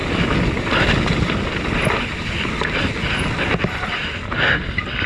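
Wind buffeting the microphone of a bike-mounted camera on a mountain bike riding fast down a dirt singletrack, with the rumble of tyres on the trail and the bike rattling over the ground. A couple of sharp knocks about three and four seconds in.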